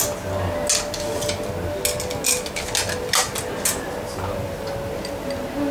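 Ear pick scraping inside an ear canal: irregular sharp clicks and crackles, thickest between about one and a half and three and a half seconds in, over a faint steady hum.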